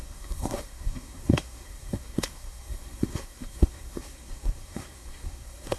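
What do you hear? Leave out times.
Chewing strawberries close to the microphone: irregular soft mouth clicks and smacks at an uneven pace.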